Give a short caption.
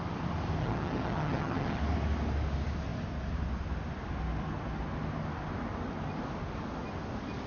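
Boat engines running as police and fire rescue launches move off on the river, a low hum under a steady rushing noise of wash and wind.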